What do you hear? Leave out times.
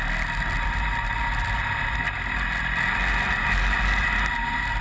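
Motorcycle engine running steadily under way, with a constant whine and a heavy low rumble of wind on the microphone.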